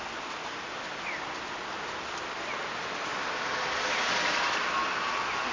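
Steady hiss of road traffic, swelling as a vehicle passes about three and a half to four and a half seconds in.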